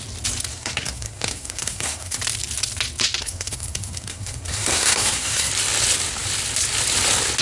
Soundscapes > Nature
Burning bean shells 11/30/2024
Burning bean shells
burning-fire, fire, bean